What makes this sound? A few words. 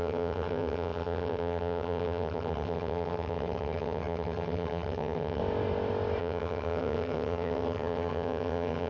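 pressure washer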